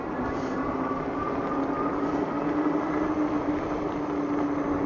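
ENGWE X26 e-bike's electric motor whining steadily under way, edging slightly up in pitch, over the rumble of its fat tyres on a bumpy path.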